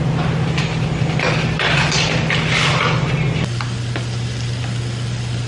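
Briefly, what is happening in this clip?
Kitchen handling sounds from cooking prep: a refrigerator door opened, a cardboard pancake-mix box torn open, and clatter at the stove, heard as scattered knocks and rustles over a low hum.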